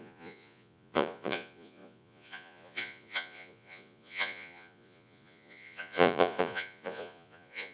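A metal spoon clinking and scraping in a small saucepan of rice, in irregular knocks, with a quick flurry of them about five and a half to six and a half seconds in.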